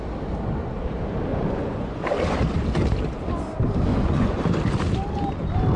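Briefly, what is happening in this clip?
Shallow water sloshing and lapping around a plastic fishing kayak as it is pushed off from the shore, with wind on the microphone.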